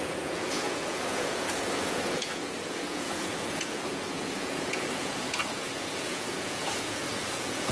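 Pomelo peel strips sizzling in bubbling sugar syrup in a pan, a steady hiss, with wooden chopsticks clicking against the pan a few times as the peel is stirred.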